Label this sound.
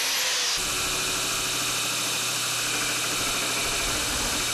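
grinder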